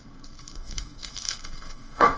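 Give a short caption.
A trading card being slid into a rigid clear plastic top loader and handled: faint light ticks.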